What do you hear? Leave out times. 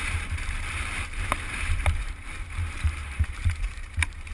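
Wind buffeting the microphone of a camera on a downhill mountain bike at speed, over the noise of tyres rolling on dirt and gravel, with scattered clicks and knocks from the bike.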